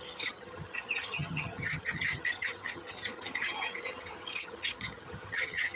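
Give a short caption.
Groundhog chewing a piece of orange food up close: quick crunching clicks and wet smacking, coming in bunches with short pauses. A faint steady hum runs underneath.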